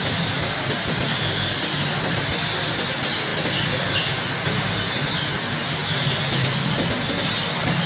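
A crowd of young chicks peeping together in a steady chorus, over a low hum.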